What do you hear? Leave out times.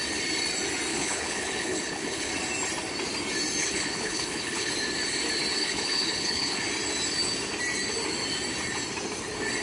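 Freight train of covered hopper cars rolling steadily past, its steel wheels squealing against the rails in thin, high, wavering tones over a continuous rolling rumble.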